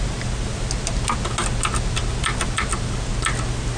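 Keystrokes on a computer keyboard: irregular, separate clicks, a dozen or so, over a steady low hum.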